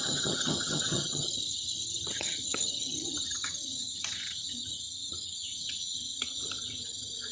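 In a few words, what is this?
hand fan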